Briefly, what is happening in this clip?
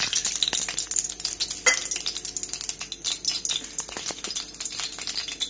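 Desi ghee and refined oil heating in a steel kadhai, crackling and sizzling with a dense patter of small pops.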